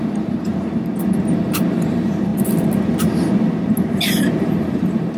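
Airliner cabin noise while taxiing: a steady low hum of the engines and air conditioning, with a few faint clicks and a short higher-pitched sound about two-thirds of the way through.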